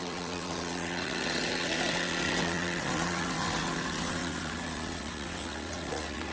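Busy street-market ambience: crowd chatter over a steady engine hum.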